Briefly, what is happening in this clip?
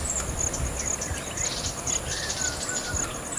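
Outdoor forest ambience.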